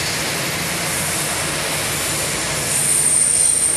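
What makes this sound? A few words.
diesel locomotive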